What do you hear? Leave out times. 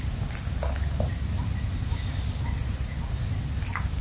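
An insect drones steadily at one high pitch over a low background rumble. A few faint sharp clicks sound at scattered moments as a macaque nibbles at small green fruits.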